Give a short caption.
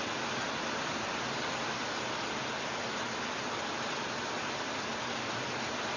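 Heavy rain falling steadily on a corrugated metal roof and broad banana leaves, a dense, even hiss that does not let up.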